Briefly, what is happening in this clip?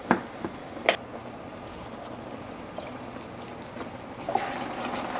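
Cream sauce and spaghetti simmering in a frying pan while being stirred with chopsticks.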